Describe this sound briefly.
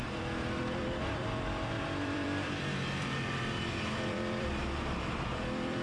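Porsche GT4 race car's flat-six engine, heard from inside the cabin, running hard on track: its pitch climbs repeatedly and drops suddenly at each upshift, with some stretches of falling pitch as it slows.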